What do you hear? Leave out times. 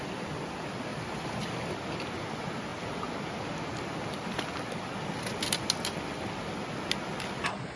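Shallow, rocky river running over stones, a steady rush of water.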